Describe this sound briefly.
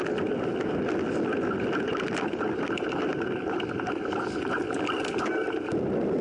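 Mountain bike riding fast down a forest dirt trail, heard up close from a camera riding along: a steady rumble of tyres over dirt and fallen leaves, broken by frequent clatters and knocks as the bike rattles over bumps.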